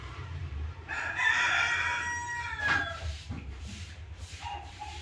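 A rooster crowing once, a long call of nearly two seconds that drops in pitch at the end, followed by a few short, softer calls.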